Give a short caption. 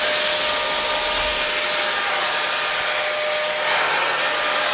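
Parlux 3500 hair dryer running steadily on long hair: a constant rush of blown air with a steady motor whine.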